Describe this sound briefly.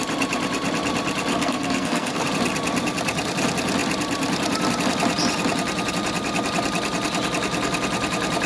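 Embroidery machine stitching continuously at speed: a fast, even needle rhythm over a steady motor whine that wavers slightly in pitch.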